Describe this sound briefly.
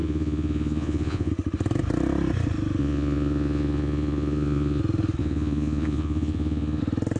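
Honda Tornado trail bike's single-cylinder engine running at a steady speed.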